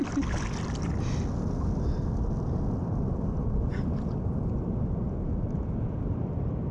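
Steady wind and water noise on the open sea: wind on the microphone and small waves lapping against the kayak hull.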